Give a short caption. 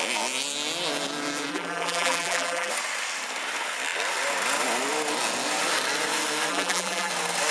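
Several motorcycle engines running together, revving up and down constantly as the bikes manoeuvre at low speed.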